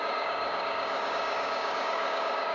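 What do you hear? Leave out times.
ESU LokSound DCC sound decoder playing the Class 66's EMD two-stroke diesel engine sound through the small speaker of a Hattons OO gauge model locomotive, running steadily as the model moves along.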